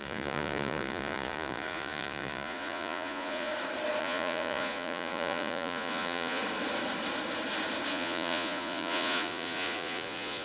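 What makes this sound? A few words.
jet airliner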